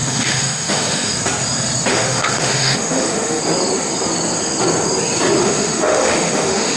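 Steady high-pitched chorus of insects in the trees, with scattered light footsteps on perforated steel stair treads as someone climbs a tower staircase.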